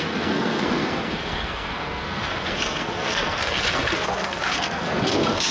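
Wind buffeting the microphone over choppy shallow water lapping around wading legs, with a short splash near the end.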